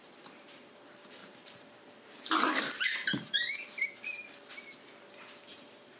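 An adult dog snarls and snaps at a Chihuahua puppy in a loud rough outburst about a second long, and the puppy answers with a quick run of high-pitched yelps.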